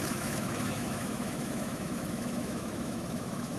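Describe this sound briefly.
Homemade jet ski's engine running steadily under way, growing slightly fainter as the craft pulls away.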